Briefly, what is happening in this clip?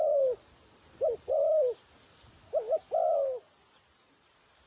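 Spotted dove cooing.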